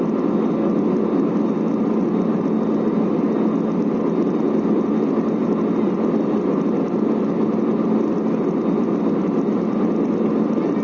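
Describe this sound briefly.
Steady roar of jet engines and airflow inside the cabin of a Citilink Airbus A320 in flight, an even rushing noise with a constant low hum running through it.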